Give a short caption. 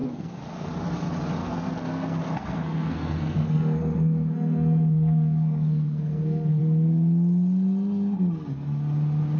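Ferrari 430's 4.3-litre V8 revving.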